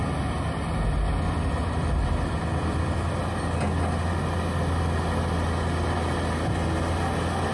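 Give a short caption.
Heavy diesel engines of dump trucks and a Shantui DH17 crawler bulldozer running steadily as soil is tipped and pushed, with a few short clanks.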